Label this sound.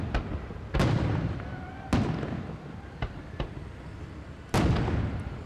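fireworks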